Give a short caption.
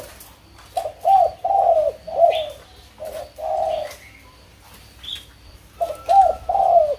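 Black-throated laughingthrush singing.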